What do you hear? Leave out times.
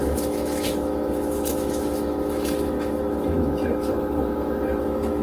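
Steady hum of a machine running in the room, several even tones held level with a low drone beneath.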